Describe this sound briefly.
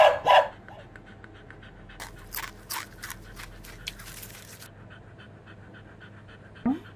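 A dog panting quickly and steadily.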